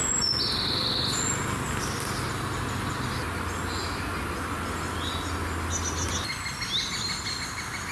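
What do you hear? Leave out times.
Songbirds singing in quick high runs of notes, in three spells.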